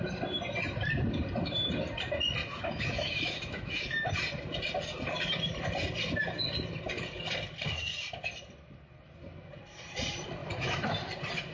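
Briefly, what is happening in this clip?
Caterpillar D10 crawler dozer's diesel engine working hard while its steel tracks clank and squeal over broken rock, with rock scraping and tumbling under the blade.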